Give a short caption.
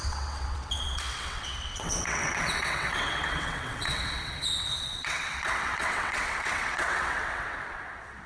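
Table tennis ball clicking off the paddles and the table, each knock leaving a short high ping.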